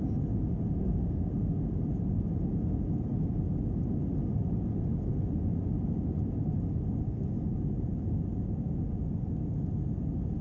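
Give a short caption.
Steady low rumble of a jet airliner's engines and rushing airflow heard inside the passenger cabin at a window seat, as the plane climbs after takeoff.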